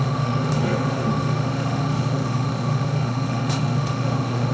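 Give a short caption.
Electric pottery wheel motor humming steadily as the wheelhead spins, with wet clay being thrown into a cylinder.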